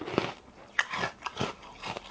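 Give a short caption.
Carbonated ice being bitten and chewed close to a clip-on microphone: irregular sharp crunches as the porous ice breaks between the teeth.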